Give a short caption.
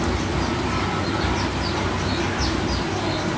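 Steady rumble of passing road traffic, with small birds chirping over it in many short, quick, falling chirps.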